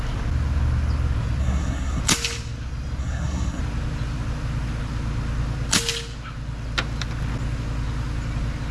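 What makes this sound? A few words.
air rifle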